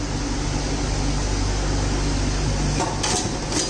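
Steady mechanical hum of refrigeration machinery. Near the end come a few clicks and scrapes of a metal spatula on the steel cold plate.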